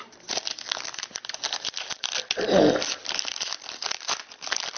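Foil wrapper of a hockey card pack being torn open and crinkled by hand, a dense run of crackles.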